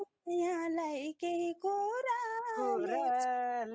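A woman singing unaccompanied, holding long, gently wavering notes in short phrases with brief breaks between them, heard over an online call.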